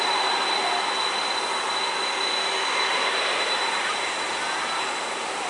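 Boeing 747-400 freighter's four turbofan engines running at low taxi thrust: a steady high whine over an even rushing hiss.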